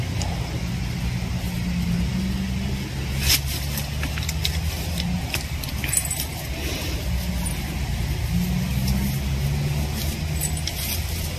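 Scattered small clicks and taps as PVC water pipe and fittings are handled and joined, over a steady low hum.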